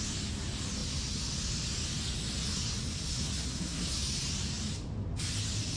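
Gravity-feed spray gun hissing as clear coat is sprayed in passes. The hiss swells and fades with each pass and cuts out for a moment about four and a half seconds in, when the trigger is let go, over a steady low rumble.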